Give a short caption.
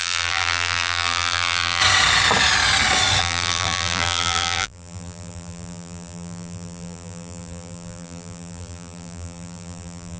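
Circular saw spinning up to a steady high whine and cutting through wood.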